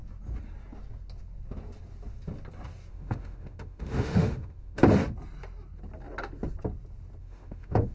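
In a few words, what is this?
door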